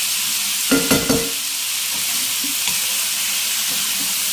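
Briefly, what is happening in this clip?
Masala mango pickle mixture sizzling steadily in a pan while it is stirred, with scattered knocks of the utensil against the pan.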